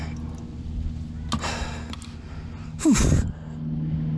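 Used oil filter knocked against a metal catch pot with a single sharp clink about one and a half seconds in, then a short breathy grunt that falls in pitch about three seconds in.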